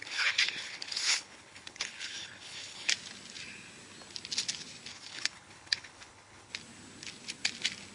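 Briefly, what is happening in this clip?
Rustling and crinkling with scattered sharp clicks as tape is pulled and wrapped around a pine trunk and feet shift on dry pine needles.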